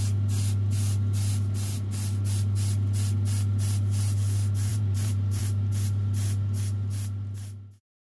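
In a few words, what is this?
spray paint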